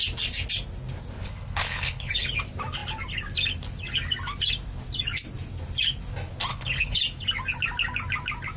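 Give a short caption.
Budgerigars chattering and warbling in a run of soft chirps.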